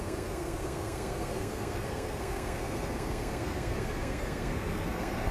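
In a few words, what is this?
passenger train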